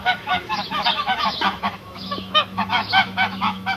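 Several white domestic geese honking: short calls repeated about four times a second, with a brief lull about two seconds in.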